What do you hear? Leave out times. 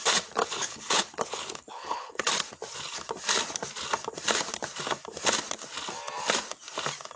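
Shallots being sliced on a wooden hand slicer: rapid, repeated scraping strokes across the blade.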